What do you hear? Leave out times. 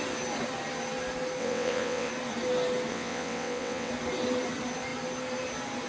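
Upright carpet shampooer running with a steady motor hum while being pushed back and forth over carpet.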